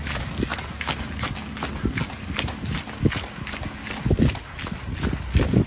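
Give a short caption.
Running footfalls on a paved street: a steady run of short, repeated steps from two runners jogging, with the camera moving along with them.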